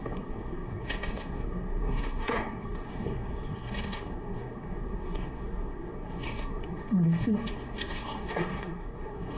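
A kitchen knife cutting through firm, peeled raw mango flesh and scraping along the stone, a series of short cutting strokes at irregular intervals.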